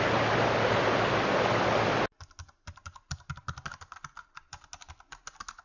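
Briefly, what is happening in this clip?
A river rushing steadily.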